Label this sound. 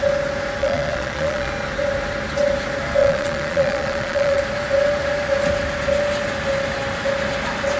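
crossing bell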